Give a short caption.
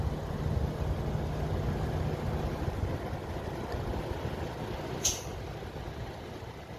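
Low, steady vehicle engine rumble.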